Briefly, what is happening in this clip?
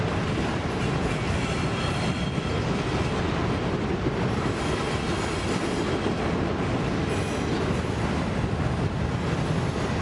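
Autorack freight cars rolling past at speed: a steady rumble of steel wheels on the rails.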